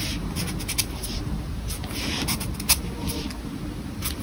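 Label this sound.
paintbrush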